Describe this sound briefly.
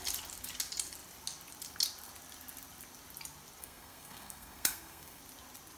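An egg-coated bread roll frying in hot oil in a pan, with a steady sizzle and scattered crackles of spattering oil.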